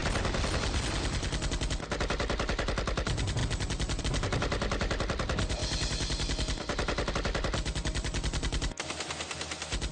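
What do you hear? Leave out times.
Rapid automatic gunfire: long volleys of shots fired in quick succession, dense and loud, with a few short lulls between bursts.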